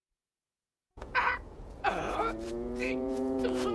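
An ox lowing: one long moo of about two seconds, rising at the start and dropping away at the end. It follows a short, rough burst of sound just over a second in.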